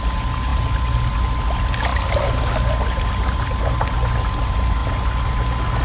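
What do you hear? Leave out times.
Water from a mini water pump's hose pouring and trickling in a steady stream into a small pond, over a constant low hum.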